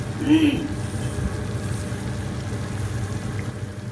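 Chicken broth simmering and bubbling in a clay tajine, a steady soft bubbling hiss over a low steady hum.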